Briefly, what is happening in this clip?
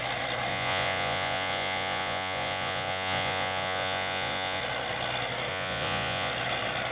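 Truck-mounted borewell drilling rig running steadily, its engine giving a continuous hum.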